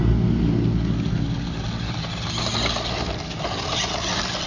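A SUNTEX S727 1:16 toy RC monster truck drives across loose gravel. Its small electric motor drones and fades out over the first second or two. After that comes a rough rattle and crunch of its tyres over the stones.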